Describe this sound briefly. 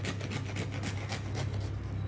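Serrated bread knife sawing back and forth through the crisp crust of a round loaf on a wooden board, a rapid rasping scrape in two long spells.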